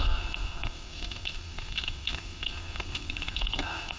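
Typing on a computer keyboard: a run of irregular short key clicks, some in quick clusters, as the words "select all" are typed. A steady low hum lies underneath.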